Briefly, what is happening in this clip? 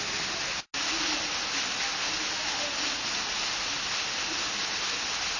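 Foam jet fountains splashing into a pool: a steady hiss of falling aerated water from several jets.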